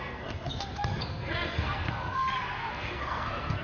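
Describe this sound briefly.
Dodgeballs thudding and bouncing on a gym court, with players shouting and calling across the court, echoing in a large hall.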